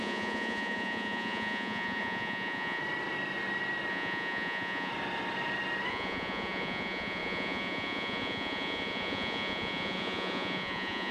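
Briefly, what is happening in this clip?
Big-block 454 Chevrolet V8 in a wooden drag boat, exhausting through Bassett headers and running hard at high, steady revs.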